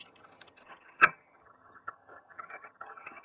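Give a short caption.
Irregular light clicks and ticks of hands working stripped electrical wires and a plastic duplex outlet, bending the wire ends into hooks for the outlet's screw terminals.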